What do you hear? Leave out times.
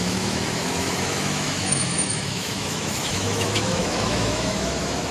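Road traffic passing.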